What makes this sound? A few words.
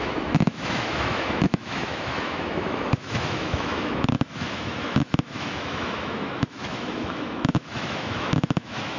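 fireworks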